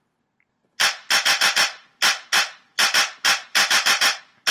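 A hip-hop backing beat played loud starts about a second in: a quick, rhythmic pattern of sharp drum hits, several a second.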